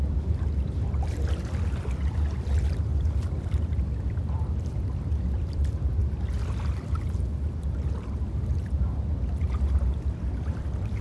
cologne, rhine side, on a swimming dockstation
on a swimming dock for ships - the rhine and the metall construction
social ambiences/ listen to the people - in & outdoor nearfield recordings